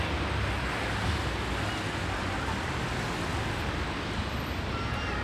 Nauener Platz, Wedding, Berlin, Deutschland - 2013-01-03 Nauener Platz, Berlin - Noise Barrier
Nauener Platz in Berlin was recently remodeled and reconstructed by urban planners and acousticians in order to improve its ambiance – with special regard to its sonic properties. One of the outcomes of this project is a middle-sized noise barrier (gabion wall) reducing the crossroads’ traffic noise on the playground by 3 dB. Starting below the noise barrier, I lifted the microphone over the wall while recording and dropped it below again.
Berlin, Germany